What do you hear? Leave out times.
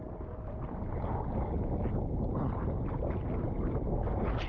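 Sea water heard through a camera held underwater while snorkeling.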